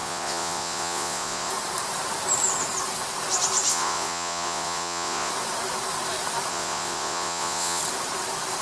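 Steady buzzing hum of a flying insect over a faint outdoor background, with a few brief high chirps between about two and a half and four seconds in.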